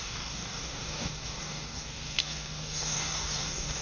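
Water hissing and sizzling on the hot concrete-block firebox of a homemade smoker, poured on to cool the smoker down. A few small pops come about two and a half seconds in, and the hiss grows louder about three seconds in.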